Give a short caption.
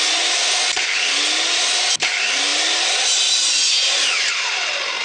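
Electric mitre saw running and cutting through plywood. The motor's whine rises several times as the saw spins up.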